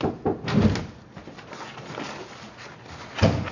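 An office door opening and being shut as someone walks in. There are a few short knocks about half a second to half a second in, and the loudest sound is the door closing with a thud near the end.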